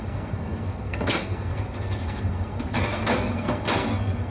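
Metal oven door being pulled open, with a knock about a second in and a few sharp metal clunks near the end, over a steady low hum.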